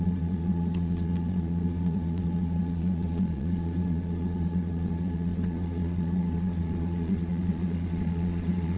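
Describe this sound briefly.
Steady cabin hum of an airliner on the ground.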